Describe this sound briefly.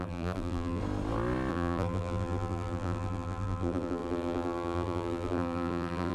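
Dirt bike engine being ridden, its revs rising and falling again and again as it accelerates, shifts and backs off.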